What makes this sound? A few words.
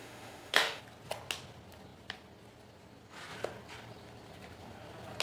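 plastic parts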